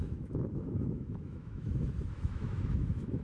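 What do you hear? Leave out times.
Wind buffeting the camera microphone outdoors: a low, uneven, gusting rumble.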